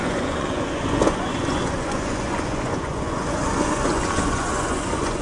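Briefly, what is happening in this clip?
Steady road and wind noise from riding a two-wheeler, with wind buffeting the microphone.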